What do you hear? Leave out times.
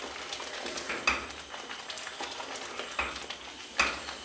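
Spatula stirring a thick, simmering curry gravy in a pan, with a few separate scraping strokes against the pan over a soft bubbling sizzle.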